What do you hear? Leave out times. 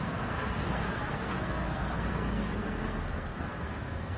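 City street traffic: a steady rush of road vehicles passing.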